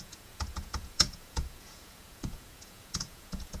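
Typing on a computer keyboard: irregular keystrokes, with one sharper key strike about a second in.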